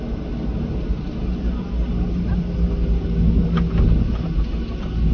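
Cabin noise of a Jeju Air Boeing 737 on the ground before takeoff: the jet engines running with a steady low rumble and a steady hum, heard from inside the passenger cabin.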